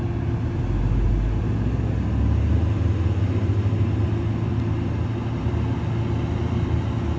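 Diesel engine of a Hino truck running as the truck approaches at low speed, a steady low drone that holds an even pitch.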